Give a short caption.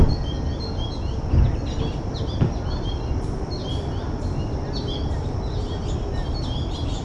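Many short, high chirps and twitters from a flock of American goldfinches at a seed feeder, over a steady low rumble.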